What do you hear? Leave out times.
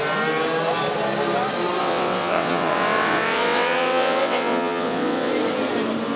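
Race car engines as cars pass one after another at speed, their engine notes rising and falling as each one goes by.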